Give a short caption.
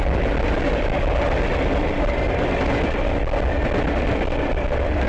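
Freight train cars rolling past close by: a steady, loud noise of steel wheels running on the rails.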